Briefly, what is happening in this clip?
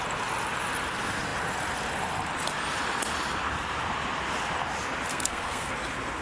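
A passing road vehicle.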